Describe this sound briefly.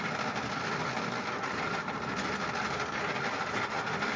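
10¼-inch gauge Garratt steam locomotive and its carriages running steadily along the line: continuous wheel-and-rail noise with the engine working, heard from the open carriage just behind it.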